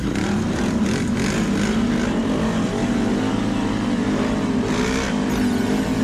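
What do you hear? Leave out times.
Can-Am Renegade X mr 1000R ATV's V-twin engine, heard from on board while riding, fitted with an STM secondary clutch. The engine revs up and eases off again and again, its pitch rising and falling.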